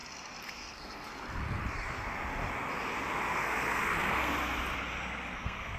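A road vehicle passing close by: tyre and engine noise rises to a peak around the middle and fades away, over a low rumble.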